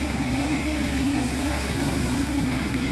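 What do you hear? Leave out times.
Road milling machine running steadily: a constant loud engine drone with a steady hum over a broad rumble.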